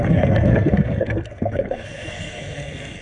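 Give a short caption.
Scuba diver breathing through a regulator underwater.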